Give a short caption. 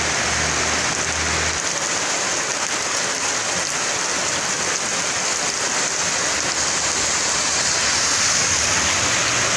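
Heavy rain falling steadily on a wet asphalt street, an even hiss without a break.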